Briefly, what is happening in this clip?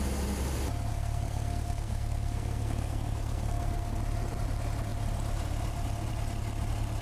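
Single-engine light airplane's piston engine running at idle with the propeller turning, heard inside the cabin as a steady low drone, with a faint steady whine above it.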